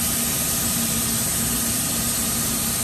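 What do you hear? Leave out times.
Steady low hum of the spray booth's ventilation.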